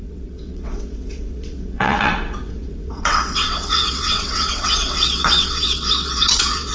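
A single sharp knock about two seconds in, then a spoon stirring and scraping round a small bowl for about four seconds, with a few light clinks, as powder is dissolved into rice water.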